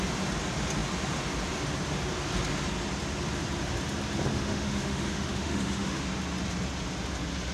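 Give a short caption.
Car engine and road noise heard from inside the cabin while driving.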